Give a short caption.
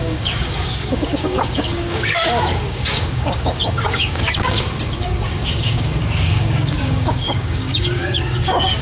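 Domestic chickens clucking softly while feeding, with scattered sharp taps.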